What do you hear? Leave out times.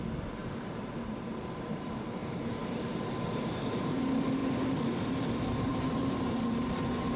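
EH500 electric locomotive hauling a container freight train as it approaches and runs past.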